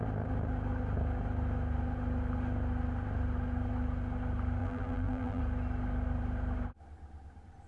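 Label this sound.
engine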